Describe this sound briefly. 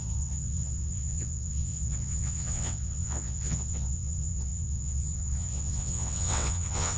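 A steady, high-pitched drone of forest insects.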